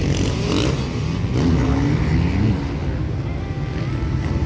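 Motocross bike engines revving, their pitch rising and falling over a continuous din, with a faint voice mixed in.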